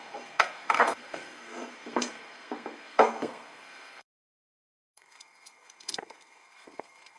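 Machined aluminium parts and small nuts clicking and clacking against each other and the workbench as they are handled and fitted, a string of irregular sharp knocks. The sound cuts out about four seconds in, then comes back as fainter scattered clicks.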